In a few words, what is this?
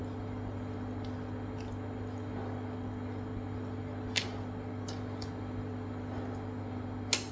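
oscilloscope knob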